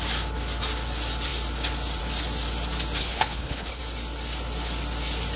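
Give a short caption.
Sandpaper rubbed by hand in quick back-and-forth strokes over a hardened epoxy resin surface: light scuff-sanding to give a new resin coat a tooth to grip.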